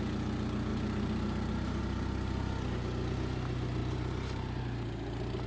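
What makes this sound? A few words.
car engine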